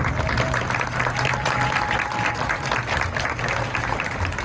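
Crowd in the stands applauding: dense, rapid clapping that thins out toward the end.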